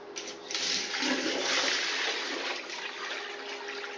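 Handmade miniature model of a 1983 Norris wall-hung toilet flushing: water rushes into the small bowl about half a second in and swirls down the drain, slowly easing off. By the maker's own account it is a bit weak, without enough suction.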